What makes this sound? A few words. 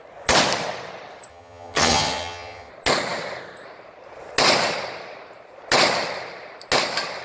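gunshot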